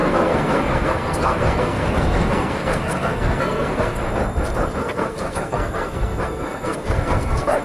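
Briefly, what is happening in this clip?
Heavy breathing close to a helmet-mounted microphone, with faint scattered clicks and rustling.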